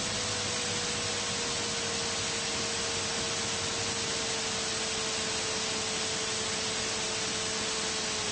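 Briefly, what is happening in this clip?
Steady hiss of a light aircraft's intercom and headset audio feed while taxiing.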